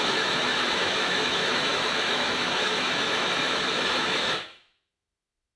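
Loud broadband test noise from the building-acoustics sound source (loudspeaker and power amplifier). It is switched on suddenly and runs steadily for almost five seconds, then cuts off and dies away in a short reverberant tail. This is the interrupted-noise excitation for a reverberation-time (T2) measurement, in which the room's decay after switch-off is what the meter measures.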